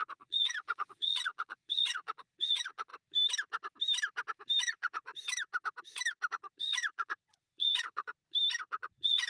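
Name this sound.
francolin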